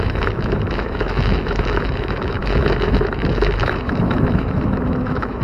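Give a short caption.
Wind buffeting the microphone of a camera on a moving bicycle, a steady low rumble with scattered knocks and rattles from the bike rolling over pavement.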